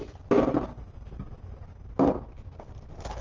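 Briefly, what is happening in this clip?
Cellophane wrapper being peeled and torn off a pack of Ultra Pro super thick toploaders.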